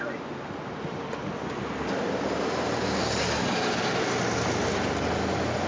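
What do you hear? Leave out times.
Traffic noise in a motorway jam.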